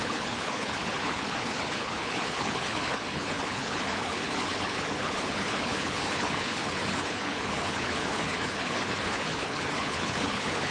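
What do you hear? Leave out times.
Steady, loud rushing noise that holds unchanged without a break.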